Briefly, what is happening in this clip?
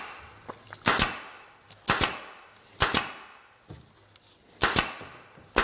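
Upholstery staple gun firing staples through jute webbing into a wooden chair frame.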